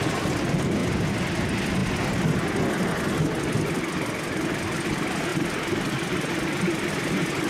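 Miniature steam locomotive Gizelle 61003 under way, heard from the train: a steady running noise of the loco and the carriage wheels on the rails, with no change in pace.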